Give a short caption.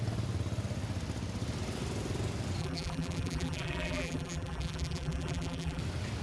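Motor scooters crawling through a crowded street: a steady low engine drone.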